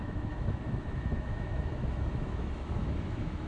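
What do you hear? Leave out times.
Wind buffeting the microphone over the steady running of a Piaggio Beverly 300 scooter's single-cylinder engine and road noise while riding.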